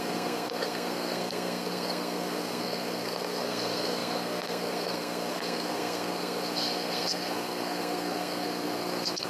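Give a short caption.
Crickets chirping steadily in a field at night, with scattered faint clicks.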